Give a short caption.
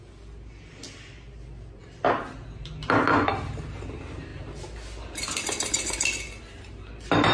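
Xóc đĩa set of a ceramic bowl over a plate holding four counters.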